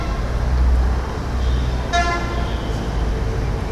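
Steady low rumble with a short, high-pitched, horn-like toot about two seconds in.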